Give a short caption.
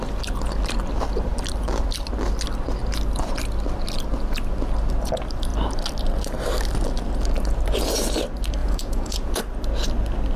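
Close-miked mouth sounds of eating raw shrimp in chili sauce: chewing and biting, with many small sharp clicks and a few longer, louder bites spread through, over a steady low hum.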